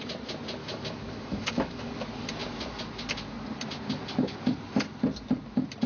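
Knocks and clicks from under the raised hood of a pickup with a dead battery as the battery cables are hit to try to restore contact. A run of about seven quick knocks, roughly three a second, comes past the middle, over a steady background rumble.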